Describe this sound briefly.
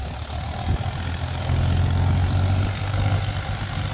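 Mahindra 265 DI tractor's three-cylinder diesel engine running under load, pulling a trailer heaped with soil over loose ground.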